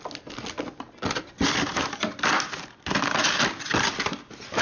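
Foil-wrapped trading card packs from a 2020 Panini Certified box crinkling and rustling as they are handled and stacked, in irregular bursts.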